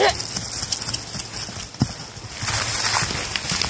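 A pony's hooves thudding softly on grass turf as it is ridden across the field, with one sharper thump about two seconds in.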